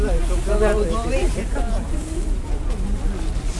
Stroll around the sidewalks surrounding the market, packed with vendors selling home-grown and -made produce. Binaural recording.
4 April 2015, 12:18